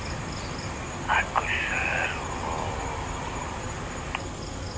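Night insects in a tropical forest: a steady high trill with short chirps repeating now and then. About one and a half seconds in come two short knocks and a brief mid-pitched noise, and a single tick shortly before the end.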